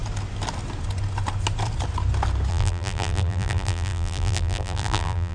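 Plastic packaging crackling and clicking as an LED fog-lamp bulb is unpacked by hand: many quick irregular clicks and rustles over a steady low rumble.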